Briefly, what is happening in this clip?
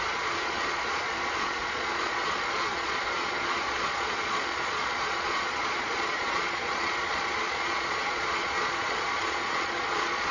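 Stand mixer motor running steadily at speed, its flat beater turning through red velvet cake batter in a stainless steel bowl.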